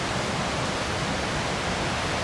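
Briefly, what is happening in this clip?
Steady rushing outdoor noise.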